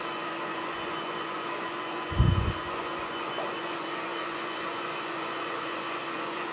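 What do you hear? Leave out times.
Handheld hair dryer running steadily as it blows wet hair dry, with a constant hum and a thin high whine over its airflow noise.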